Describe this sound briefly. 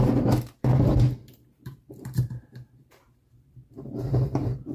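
Handling noise from an RC buggy chassis being shifted and lifted off a paper-covered workbench and turned on its side: irregular rustling and scraping in two stretches.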